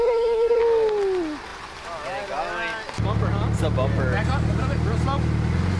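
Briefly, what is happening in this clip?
Mitsubishi Lancer Evolution's engine idling with a deep, steady note as the car is eased slowly onto a trailer.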